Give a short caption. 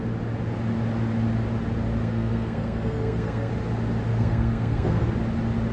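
New York City subway train running at the station: a steady mechanical hum with a higher whine that comes and goes.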